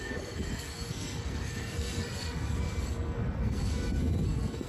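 Freight train cars rolling along the rail with a low rumble of wheels on track and a faint thin wheel squeal near the start; the rumble swells briefly about four seconds in.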